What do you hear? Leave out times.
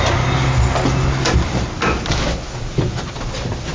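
Footsteps of several people walking through a narrow stairwell, with scattered sharp knocks.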